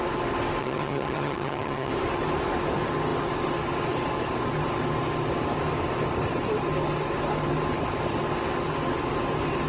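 A boat's engine running with a steady hum under an even rush of wind and water noise.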